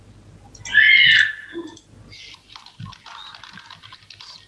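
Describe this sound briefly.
Computer keyboard typing: a fast, irregular run of faint key clicks as code is typed.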